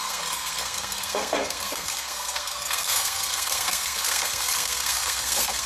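Cooked rice tipped into a hot wok of frying carrots and green onions, then pushed around with a wooden spatula: a steady sizzle, with the spatula scraping and knocking against the wok a few times, about a second in and again near the end.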